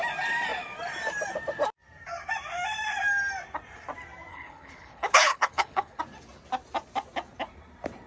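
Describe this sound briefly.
Gamecock roosters crowing several times.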